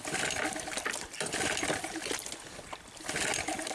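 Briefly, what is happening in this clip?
Several short bursts of rattling, clattering noise, about four in all, with sharp clicks among them, as a small outboard motor on an inflatable boat is handled with its cowling off.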